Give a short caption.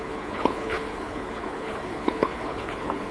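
Tennis ball struck back and forth in a rally, heard faintly.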